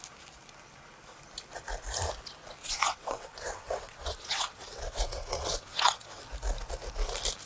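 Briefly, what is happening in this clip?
Kindling being split on a wooden chopping round, a blade driven through the wood by a wooden baton.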